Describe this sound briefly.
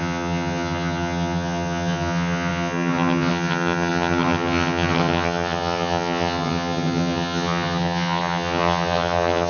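A pack of semi late model dirt-track race cars at racing speed, their V8 engines running loud and steady, pitch rising and falling as the cars go past.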